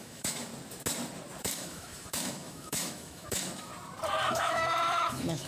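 Six sharp knocks about 0.6 seconds apart, then a rooster crows for about a second, starting about four seconds in.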